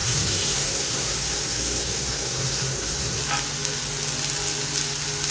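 Washed omena (small dried lake fish) sizzling in a hot pan as they dry out, a steady hiss, while a metal spoon stirs and scrapes them around the pan.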